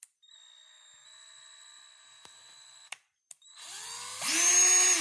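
Bauer 20V cordless hammer drill's motor, running off a DeWalt 20V battery through a resistor adapter, spinning up as the trigger is squeezed, running at full speed for about a second and winding down, then a second short burst near the end. The drill running at all shows that the battery conversion works.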